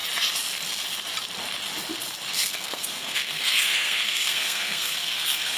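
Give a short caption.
T-bone steak sizzling in hot oil in a cast-iron pan over a wood fire, a steady high frying hiss with scattered pops.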